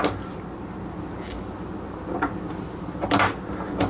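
Wooden Lincoln Logs toy pieces knocking and clicking lightly as they are picked up and set down, a few separate taps with the loudest about three and a half seconds in.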